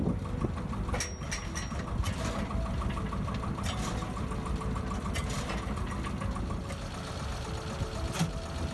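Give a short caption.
Shell and auger drilling rig's engine running steadily.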